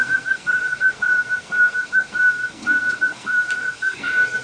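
A steady high whistle at one unchanging pitch, which breaks into short pulses about half a second in. It fits steam escaping from a lidded pot on the wood fire. A sharp metallic clatter comes near the end.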